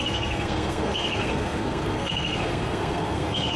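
A bird calling over and over, a short falling trill about once a second, over a steady low vehicle rumble.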